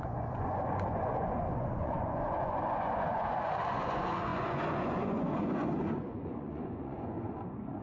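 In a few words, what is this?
jet aircraft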